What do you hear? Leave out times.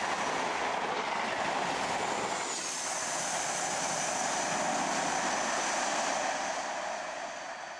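InterCity 125 High Speed Train passing at speed.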